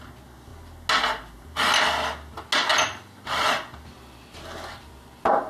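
Ceramic ramekins knocking and clinking three times as they are set down and moved on a tray, with several short scraping and rubbing sounds of dishware sliding in between.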